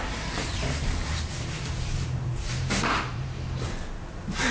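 Gym equipment being handled: one sharp knock about three seconds in over faint background noise.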